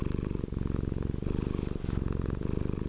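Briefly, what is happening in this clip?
A tabby domestic cat purring steadily, a continuous low purr.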